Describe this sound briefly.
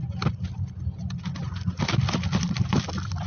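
Cardboard box and packing tape being torn open by hand: irregular ripping and crackling of cardboard and tape.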